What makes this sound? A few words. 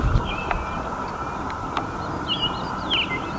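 birds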